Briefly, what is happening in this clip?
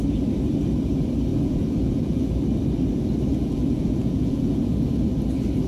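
Steady, loud low rumble of a jet airliner's cabin in flight after take-off, engine and airflow noise heard from a window seat by the wing.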